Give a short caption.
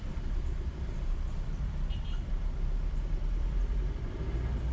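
Steady low rumble of road and engine noise from a car driving in slow city traffic.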